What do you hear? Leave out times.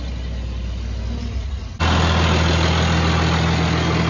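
New Holland 8160 tractor's diesel engine idling steadily, left running after being parked.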